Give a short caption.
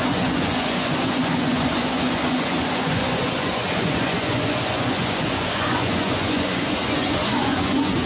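Panko bread crumb production line machinery running: a steady, loud mechanical din with a low hum, from the conveyors and crumb-handling equipment as crumbs move along the line.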